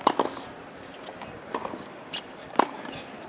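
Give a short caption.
Tennis balls struck by racquets in a baseline warm-up rally on a hard court.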